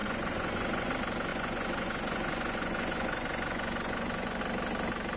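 Isuzu Panther's four-cylinder diesel engine idling steadily with a regular diesel clatter.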